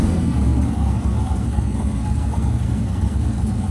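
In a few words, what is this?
car exhaust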